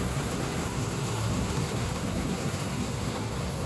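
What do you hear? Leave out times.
A New Holland TC5.30 combine harvester running at a steady 2200 rpm: a loud, unchanging mechanical din with a low hum under it.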